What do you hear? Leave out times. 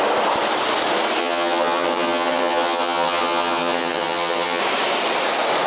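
High-pressure washer jet hissing as it sprays the car's bodywork, rinsing off the hand-wash shampoo.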